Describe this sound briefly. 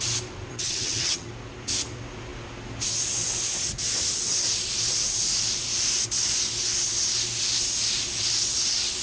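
Mini jet touch-up spray gun hissing with compressed air: a few short trigger pulls.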